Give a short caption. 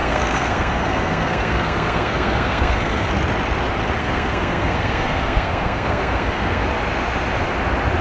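Steady vehicle noise.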